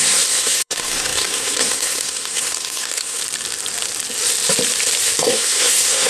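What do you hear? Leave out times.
Chopped green herb paste sizzling as it fries in oil in a metal cooking pot.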